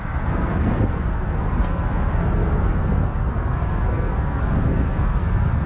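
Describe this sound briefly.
Wind buffeting the camera microphone in a steady low rumble, with choppy water washing around a small boat's hull and a few faint ticks.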